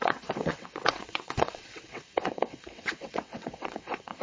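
Irregular light clicks and rustles of hands handling the airbag vest's inflation bag and unscrewing the spent CO2 canister from its mechanical trigger.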